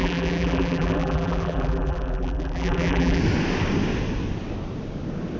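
Ocean surf breaking and washing up the sand, with wind buffeting the microphone; a wave swells up about three seconds in.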